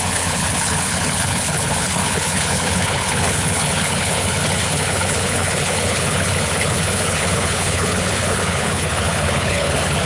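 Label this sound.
combine harvester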